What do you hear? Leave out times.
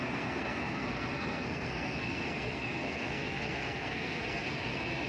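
Pakistan Railways ZCU-20 diesel locomotive 6414 running, a steady engine rumble under an even hiss.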